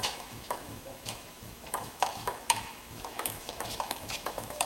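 Table tennis rally: the ball clicks sharply off the table and the paddles, about two hits a second in an uneven back-and-forth rhythm.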